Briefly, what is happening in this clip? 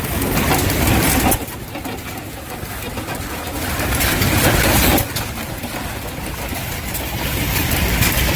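Antique stationary gas engines running, with an engine-driven pump splashing water into a tub.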